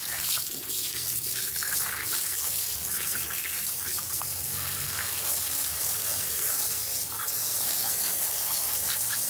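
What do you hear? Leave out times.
A jet of water spraying and splashing onto a soaked carpet rug, rinsing the shampoo foam off it.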